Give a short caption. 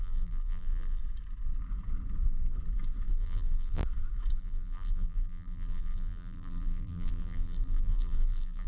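Downhill mountain bike running fast over a dry, rocky dirt trail: tyres rumbling low and steady on the dirt, with frequent small knocks and rattles from the bike over rocks and roots.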